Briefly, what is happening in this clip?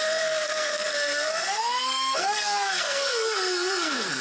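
Angle grinder cutting slots into a steel car frame: a loud, high motor whine over the hiss of the disc grinding metal, its pitch sagging and recovering as the disc bites.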